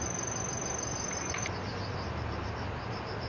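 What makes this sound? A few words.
insect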